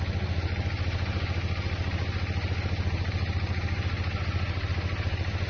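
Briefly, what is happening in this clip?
Large band sawmill running with a steady, unchanging mechanical hum.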